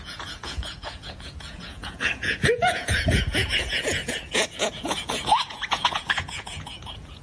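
Laughter: a run of rapid chuckles that gets louder about one and a half seconds in.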